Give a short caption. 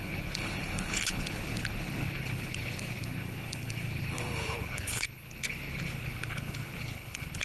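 Snowmobile running along a snowy trail.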